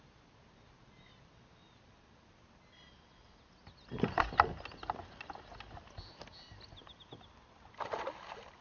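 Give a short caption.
Knocks and handling noise from an angler moving about in a kayak.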